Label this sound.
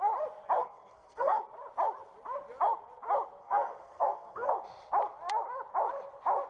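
dog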